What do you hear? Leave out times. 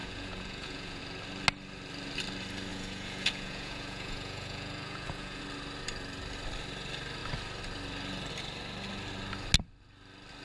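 Gas lawn mower engine running steadily under mowing, with scattered sharp clicks.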